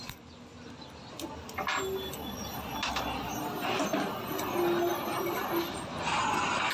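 Sharp metallic clicks and clinks from a motorcycle's front disc brake caliper and its pads and pin being handled, two quick ones just after the start and single ones every second or so after. A louder steady background rush builds in near the end.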